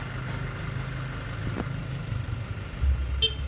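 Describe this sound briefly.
Crane truck's engine running steadily at idle.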